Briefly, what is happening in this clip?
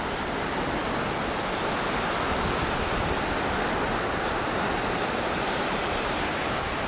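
Shallow surf washing in over wet sand at the water's edge: a steady rush of foaming water.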